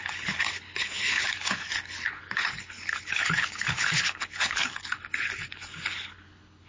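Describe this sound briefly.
A small cardboard accessory box being opened and its contents handled: rustling and scraping with many small clicks.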